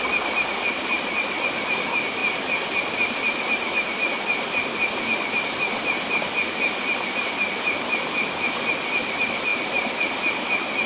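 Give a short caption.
Night insects trilling in a steady, pulsing chorus over the even rush of a flowing stream.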